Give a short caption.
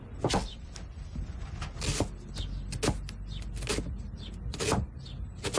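Kitchen knife chopping onion on a wooden cutting board.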